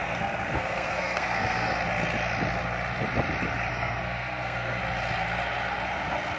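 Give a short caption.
Caterpillar hydraulic excavator's diesel engine running steadily as the machine swings and raises its boom.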